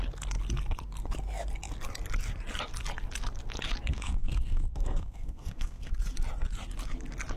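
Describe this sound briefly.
A Border Collie crunching and chewing blackberries, a dense run of quick crisp bites and chews.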